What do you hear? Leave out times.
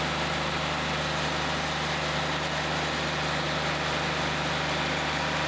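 Wood-Mizer LT40 Wide portable band sawmill running, its band blade cutting through a log: a steady engine drone under a constant sawing hiss.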